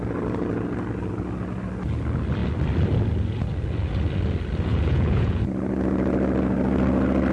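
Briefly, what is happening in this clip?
Focke-Wulf Fw 190's BMW 801 radial engine droning in flight, a steady propeller-engine hum.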